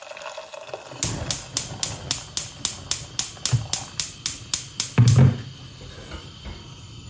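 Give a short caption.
Hot water poured from a kettle into a stainless steel saucepan.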